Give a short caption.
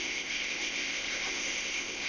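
Abrasive blasting in a blast cabinet on a small rusty steel stapler part: a steady loud hiss of air and grit.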